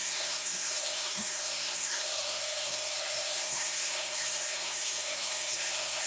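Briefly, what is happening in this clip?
Electric angle grinder with a sanding disc running steadily against carved wood, its motor whine holding one constant pitch over the gritty hiss of the disc scouring the wood.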